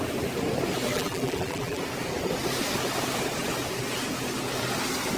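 Wind and choppy sea water splashing around a fishing boat, with wind buffeting the microphone and the boat's engine running at a steady low hum underneath.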